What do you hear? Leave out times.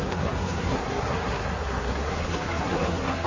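Pickup truck driving up a dirt road: a low steady engine hum that shifts in pitch a few times, under the rough crunching rumble of tyres on gravel. Scattered sharp clicks and knocks of stones and bumps.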